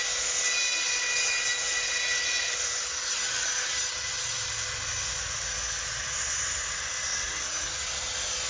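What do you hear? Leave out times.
Handheld high-speed rotary engraving tool whining steadily as its pointed bit grinds fine lines into black stone.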